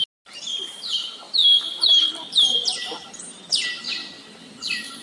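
Baby monkey crying: a run of high-pitched cries, each sliding down in pitch and then held briefly, about two a second, as it fusses at being weaned from milk.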